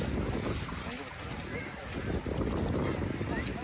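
Uneven wind noise on the microphone, with faint voices in the background.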